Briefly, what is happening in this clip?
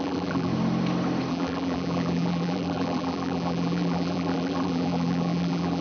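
A fire-service pump's engine running steadily, pumping out floodwater.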